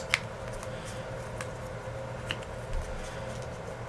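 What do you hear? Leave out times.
Trading cards handled and sorted through by hand: a few scattered light clicks and flicks of card edges over a steady low hum.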